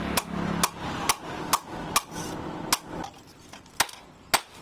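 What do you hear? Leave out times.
Hand hammer beating a red-hot steel motorcycle disc brake rotor on a steel post anvil.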